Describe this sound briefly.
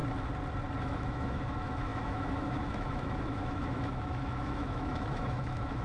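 Steady, loud wind rush with a low rumble over the microphone of a road bike on the move, with a few brief swells in the noise.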